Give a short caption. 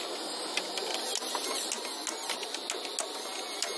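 Pneumatic nail gun firing nails through a thin melamine wall panel into the frame: about ten sharp shots at uneven intervals.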